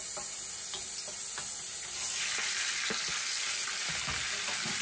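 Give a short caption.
Dried red chillies and bay leaves sizzling in hot oil in a wok, stirred with a wooden spoon that taps against the pan.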